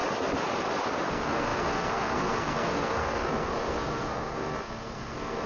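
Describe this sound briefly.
Heavy sea surf crashing and surging against the base of a rock cliff, with wind buffeting the microphone.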